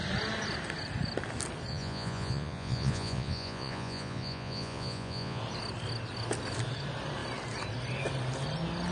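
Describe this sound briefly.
Kawasaki Z750's inline-four with a Devil aftermarket exhaust idling quietly, its low note drifting slowly up and down. Over it, a cricket chirps steadily in quick, evenly spaced high ticks.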